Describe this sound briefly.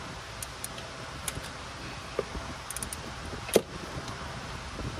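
Hand tools clicking and clinking against metal as a torque wrench and socket are fitted onto a starter mounting bolt.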